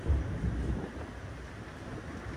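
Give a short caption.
Strong wind buffeting the microphone.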